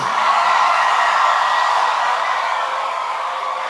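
Concert crowd cheering and screaming, easing off slightly over the seconds.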